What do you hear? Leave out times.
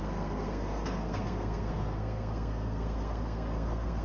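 Multicrop thresher running empty, its belt-driven pulleys, drum and hopper auger turning, together with the steady running of the tractor engine that drives it. The sound is a loud, steady mechanical hum with a low engine drone underneath.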